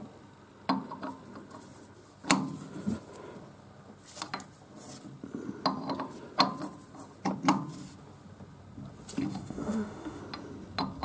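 Steel chuck key clicking and knocking in the cams of a lathe's D1-4 camlock spindle as the cams are nipped up a little more each time around, fastening a 4-jaw chuck. The clicks and knocks are sharp and irregularly spaced.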